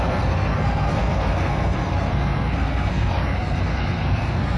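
Steady highway traffic noise: a low rumble of idling engines from the stopped vehicles mixed with traffic on the road, at an even level.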